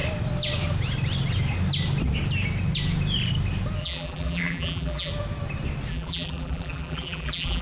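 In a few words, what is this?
bird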